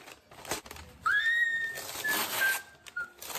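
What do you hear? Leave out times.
Christmas wrapping paper crinkling and tearing as a flat gift is unwrapped by hand.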